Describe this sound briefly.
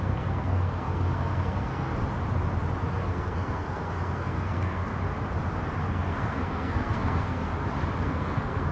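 Steady ambient noise of distant road traffic, a continuous low rumble, mixed with wind.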